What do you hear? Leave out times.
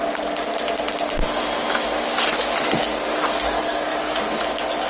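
Small clicks and scratching as a pen-style battery's threaded metal end is handled and worked against its threaded connector.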